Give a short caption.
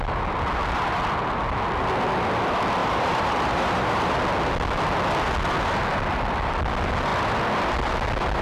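Dense motorway traffic of cars and lorries passing.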